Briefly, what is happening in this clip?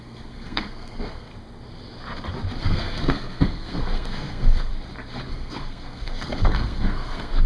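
Dog out of breath, sniffing and snorting with hard breathing as she noses into a fleece dog bed, with rustling and low bumps against the bed.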